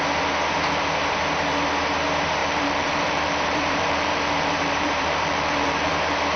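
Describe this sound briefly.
Engine aboard a fishing boat running steadily at an unchanging speed, a constant low hum with a loud mechanical drone over it.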